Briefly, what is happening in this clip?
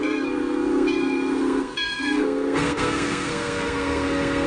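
Steam whistle of a 1919 Baldwin 4-6-2 Pacific steam locomotive, Santa Fe #3415, over a steady hiss of steam.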